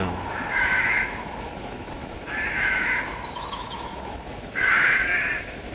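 A crow cawing three times, one harsh call about every two seconds.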